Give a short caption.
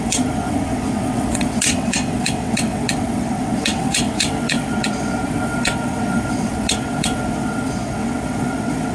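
Irregular sharp tapping clicks on a plastic toy drill, about two dozen spread unevenly, some in quick runs, over a steady low hum.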